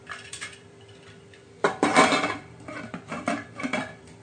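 Metal pressure cooker lid clattering and knocking against the cooker body as it is fitted on. There is one loud clatter about two seconds in, then several lighter knocks.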